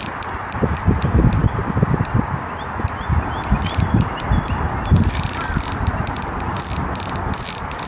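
Spinning fishing reel clicking and whirring as line is wound in under load from a bird tangled on the line, with sharp irregular ticks and longer metallic whirs about four and a half and seven and a half seconds in. Low rumbling handling noise runs underneath.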